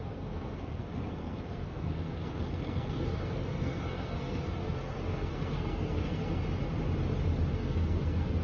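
Victorian Railways T-class diesel-electric locomotive T411's engine running with a steady low rumble as it approaches slowly, growing gradually louder.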